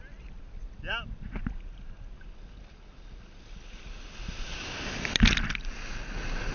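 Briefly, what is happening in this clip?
Ocean surf sloshing around a camera held at water level.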